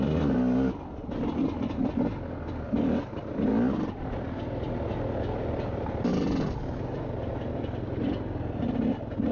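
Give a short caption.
Enduro dirt bike engine being ridden hard off-road, its revs rising and falling over and over through gear changes and throttle blips.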